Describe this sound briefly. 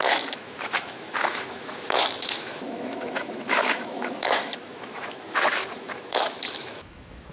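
A softball pitched into a catcher's leather mitt.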